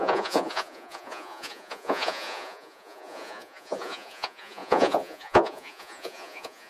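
Irregular rubbing and creaking with a few sharp knocks, as an elephant's hide brushes and bumps against the side of the car.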